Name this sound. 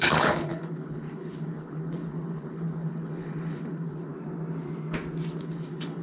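knife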